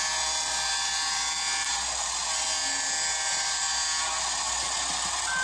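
Atlas N-scale Alco S-2 locomotives' DCC sound decoders playing diesel switcher engine sound through tiny speakers: a steady, thin, whiny running sound made of many high tones. Near the end a steady high tone with regular short breaks starts up, a decoder signal sound.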